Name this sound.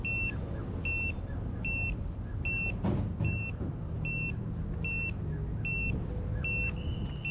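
drone buzzer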